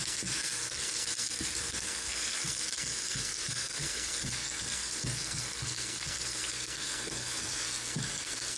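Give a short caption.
Onions frying in oil in a nonstick wok, a steady sizzle, with the irregular knocks and scrapes of a spatula stirring them against the pan.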